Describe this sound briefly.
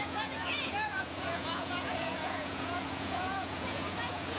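Fairground thrill ride running: a steady low machine hum under many riders screaming and shouting, the cries rising and falling throughout.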